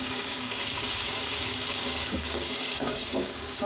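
Freshly added chopped tomatoes sizzling steadily in hot oil in an aluminium kadai with frying onions and potatoes, their juice spitting in the fat. A few light clicks of a metal spatula against the pan come in the second half.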